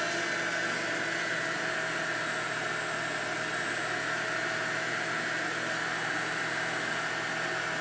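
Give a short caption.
Breville multi-speed centrifugal juicer running on speed 3, the citrus setting, its motor humming steadily while grapefruit is pushed down the chute and shredded.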